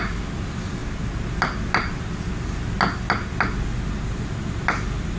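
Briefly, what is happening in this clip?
About a dozen sharp, short clicks at irregular intervals, some in quick pairs, made to set off a sound-reactive LED light, over a low steady hum.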